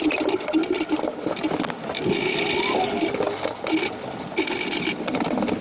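Screwdriver undoing the retaining screw of a Euro cylinder lock and the cylinder being worked out of the door, played sped up: a rapid, irregular run of small metallic clicks and rattles.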